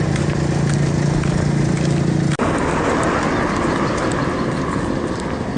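Footsteps on pavement, about two steps a second, of someone walking. Under them a steady engine hum runs through the first half and cuts off abruptly, giving way to an even rushing noise.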